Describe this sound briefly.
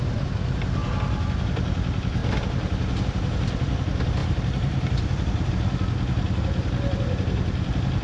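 Motorcycle engine running as the bike rides along, with wind noise on the microphone.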